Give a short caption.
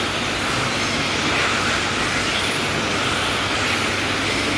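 Modified-class radio-controlled touring cars racing laps on an asphalt track: a continuous high-pitched whine of electric motors and tyres that swells and fades as cars pass, over a steady low hum.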